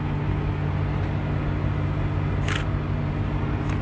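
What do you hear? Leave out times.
Steady machine hum made of several low tones over a noisy rush, broken by a few sharp clicks.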